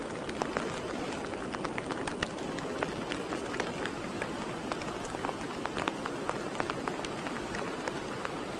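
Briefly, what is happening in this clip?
Light rain pattering: a steady hiss with many small, irregular clicks and taps throughout.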